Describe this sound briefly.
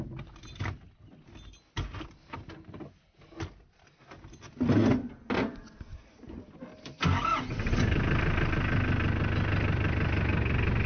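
Scattered knocks and clicks.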